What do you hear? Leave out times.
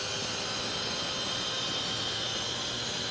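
Two-stroke petrol disc cutter (cut-off saw) with a 300 mm diamond blade running at high revs, wet-cutting a curved scribe line into a hard limestone paving slab.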